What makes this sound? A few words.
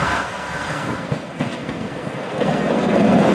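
train horn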